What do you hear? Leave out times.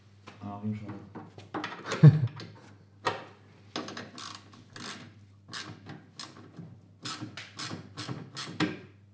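Hand tools, bolts and metal brackets clicking, knocking and rubbing as a 3 mm aluminium oil catch tank is fitted and tightened in place.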